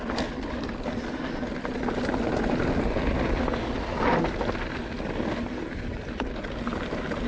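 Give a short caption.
Mountain bike descending a dirt trail at speed: a steady rush of tyre and wind noise, with rattling and several sharp knocks as the bike hits bumps.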